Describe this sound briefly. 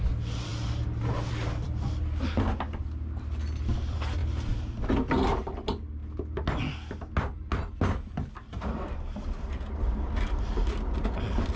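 An engine running with a steady low drone, under a run of wooden and metal knocks and clunks as a heavy part is worked and lifted.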